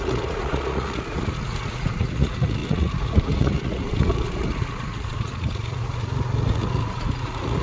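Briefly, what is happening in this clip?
Yamaha Aerox scooter's single-cylinder engine running steadily while being ridden along a rough dirt trail, heard from the handlebar under a heavy low rumble with frequent small knocks.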